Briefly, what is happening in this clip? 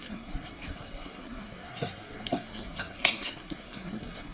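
A person chewing a mouthful of rice and chicken eaten by hand, with small wet mouth clicks and smacks, and fingers working the food on the plate. The clicks come irregularly.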